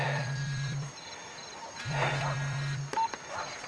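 A person snoring in bed: two snores, each a low buzz about a second long, about two seconds apart.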